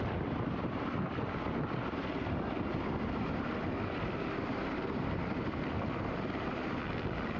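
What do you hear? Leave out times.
Black Hawk helicopter flying low overhead just after takeoff, its rotors and twin turbine engines making a loud, steady noise, with rotor downwash buffeting the microphone.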